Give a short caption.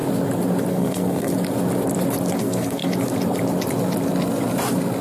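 Domestic cat chewing a raw day-old chick: a run of small, irregular wet crunches and clicks over a steady low hum.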